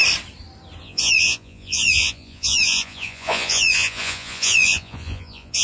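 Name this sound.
songbird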